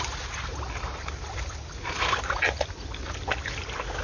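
Hands digging into a waterlogged crab burrow in rice-field mud: wet squelches and small splashes of muddy water, with a few short sharp knocks near the middle, over a low steady rumble.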